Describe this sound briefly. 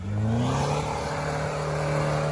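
UAZ off-roader's engine revving hard under load in a muddy rut. The revs drop sharply and climb back again several times as the throttle is lifted and reapplied.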